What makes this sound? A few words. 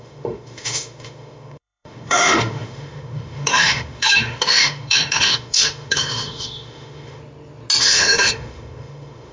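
spoon on pot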